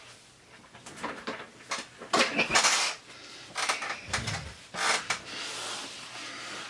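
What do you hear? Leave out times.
Plastic containers and utensils clattering as they are handled and set down on a table.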